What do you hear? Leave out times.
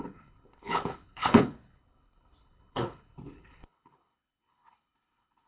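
Packing tape and cardboard flaps of a ceiling-fan box tearing and rustling as the box is pulled open, in three or four sharp rips.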